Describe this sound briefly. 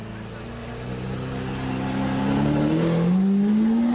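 Lamborghini Aventador's V12 accelerating hard.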